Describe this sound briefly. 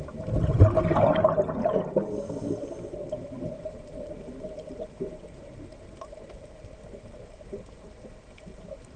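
Underwater sound on a night dive.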